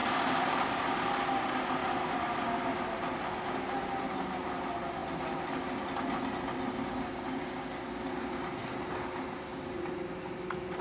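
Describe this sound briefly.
Eurocopter EC135 helicopter's turbine engines and rotors winding down.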